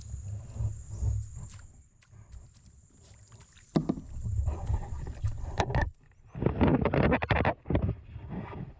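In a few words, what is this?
water splashing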